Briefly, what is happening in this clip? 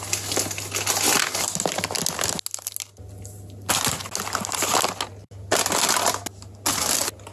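Paper-and-plastic food packaging crinkling and tearing in many short bursts, among them an oat sachet torn open and poured into a ceramic bowl, with a few light clinks.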